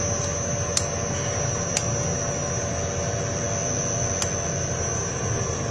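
Steady electrical hum of a running electric motor–generator rig fed through an inverter, under load, with a thin high steady whine and a few faint ticks.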